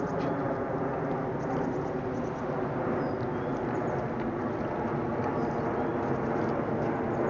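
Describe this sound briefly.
Boeing 787-9 Dreamliner passing low overhead on approach with its landing gear down. Its twin turbofan engines make a steady jet rumble with a dense hum of tones that grows slightly louder.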